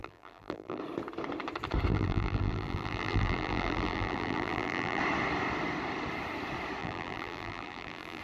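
Quarry blast: a quick run of sharp cracks as the delayed charges go off in sequence, then two deep booms about a second and a half apart, followed by a long rumble that slowly fades.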